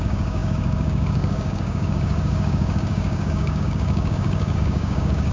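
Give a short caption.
A small river boat's engine running steadily.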